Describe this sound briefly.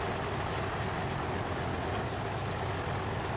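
Antonov An-2's nine-cylinder radial engine and propeller running steadily at idle, soon after the engine's first start in many years.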